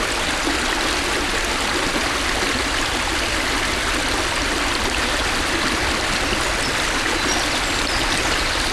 Klein Wall, Grünheide - river Löcknitz flow
river Löcknitz flow
(SD702, MKH8020 AB)
Grünheide (Mark), Germany, April 2016